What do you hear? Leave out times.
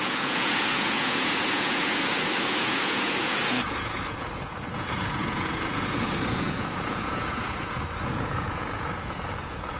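A rocky mountain stream rushing, a steady even wash of water noise.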